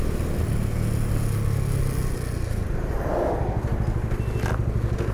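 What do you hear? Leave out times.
Motorcycle engine running steadily under way.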